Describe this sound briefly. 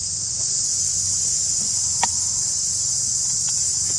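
Steady high-pitched drone of a forest insect chorus.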